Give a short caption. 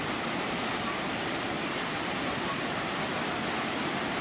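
Burney Falls' water rushing and splashing down a cliff face in many separate streams, a loud, unchanging roar of falling water.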